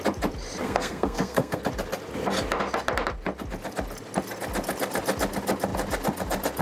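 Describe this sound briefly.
Large kitchen knife chopping ginger finely on a bamboo cutting board.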